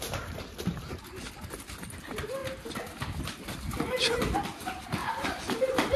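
Quick footsteps and a dog's paws on a concrete lane as a person and a leashed Labrador hurry along, many short hard steps in a fast rhythm. A person's voice comes in now and then.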